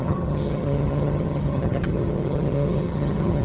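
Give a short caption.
Diesel engine of compact construction equipment running steadily at working speed, with a steady tone over the rumble and scattered clanks and knocks as the machine works.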